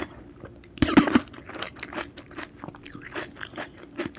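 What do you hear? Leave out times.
Close-miked crunching and wet chewing of pani puri: hollow fried puris filled with spiced water cracking in the mouth.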